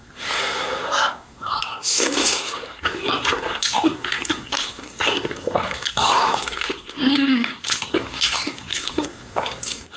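Close-miked wet eating sounds: a person chewing a dumpling from a kimchi dumpling hot pot, with many mouth smacks and clicks and a few short hissing bursts.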